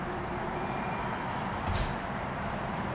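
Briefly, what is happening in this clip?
Steady urban road-traffic noise, a constant rumble and hiss.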